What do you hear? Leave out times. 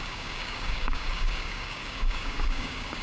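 River water rushing steadily over a shallow rocky riffle.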